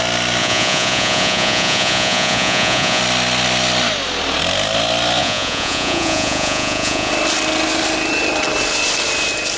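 A STIHL BR 600 backpack blower's 4-MIX engine runs at full throttle, blasting air at the burning leaf litter, then drops to idle about three and a half seconds in. It revs up briefly once more and settles back to a steady idle.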